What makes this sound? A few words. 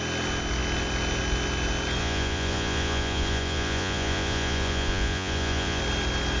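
generator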